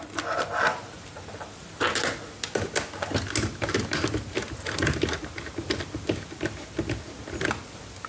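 Screwdriver turning the terminal screw of a plastic-bodied single-pole MCB to clamp a wire: a run of small, irregular clicks and scrapes, starting about two seconds in.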